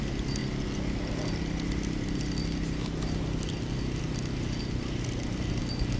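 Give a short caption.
Spinning reel being cranked to retrieve line.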